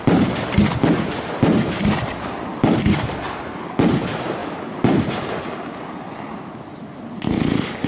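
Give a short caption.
Aerial fireworks display: shell after shell bursting in sharp bangs, with two short lulls.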